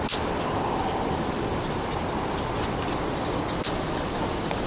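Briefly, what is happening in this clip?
A few sharp, isolated clicks.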